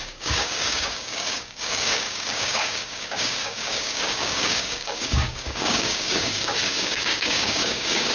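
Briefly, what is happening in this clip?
Thin plastic packaging bag crinkling and rustling as it is pulled open and rummaged through, with a couple of soft knocks.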